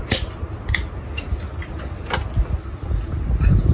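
A bottle of sparkling pét-nat wine being opened, with one sharp, loud click as the cap comes off about a third of a second in, then a few small clicks. Near the end comes a low rushing as the fizzy wine is poured into a glass.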